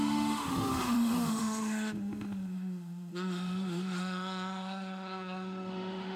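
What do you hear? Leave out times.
Rally car engine under hard acceleration, its pitch stepping up and down with gear changes.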